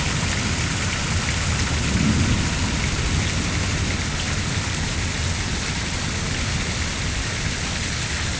Waters Edge - Severe Warned Storm
A line of severe warned storms came across the metro in the evening which put us under a Sever Thunderstorm warning and a Tornado warning for the adjacent county. The outdoor warning sirens can be heard early in the recording for the Severe Thunderstorm warning and then later from the adjacent county for the tornado warning. Rainfall rates at the beginning of the storm were measured by my weather station at 8.6 inches per hour and we got about 1.25 inches in a half hour. Luckily we didn't get much wind so there was no damage.
Minnesota, United States, 11 May 2022, 20:00